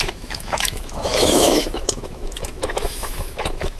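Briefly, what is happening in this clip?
Close-up eating sounds of two people.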